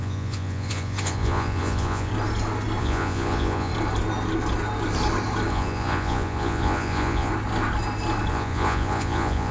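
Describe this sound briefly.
Benchtop drill press running with a steady motor hum while its spiral auger bit bores into a pine board, the cutting giving a dense, uneven scratching.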